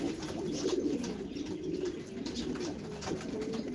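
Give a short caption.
A crowd of domestic pigeons cooing together in a dense, overlapping, wavering coo, with scattered small clicks and knocks.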